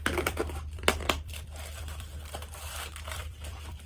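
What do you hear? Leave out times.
CD packaging being handled, crinkling and rustling with a run of small clicks and taps.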